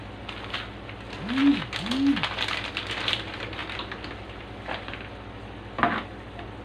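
Light rustling and clatter from seasonings and utensils being handled over a frying pan for a few seconds, with two short rising-and-falling low tones in the middle. Then two knocks, the louder just after five and a half seconds in, as the slotted spatula is picked up against the pan.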